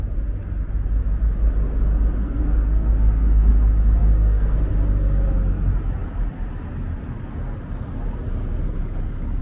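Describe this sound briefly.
Road traffic.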